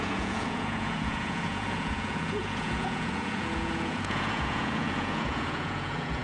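Portable bandsaw mill's gas engine running steadily under load as its band blade saws through a beech log, with a continuous hiss from the cut.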